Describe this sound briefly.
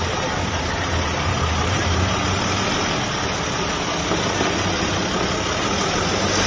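Motor vehicle engine idling: a steady low hum over even street noise.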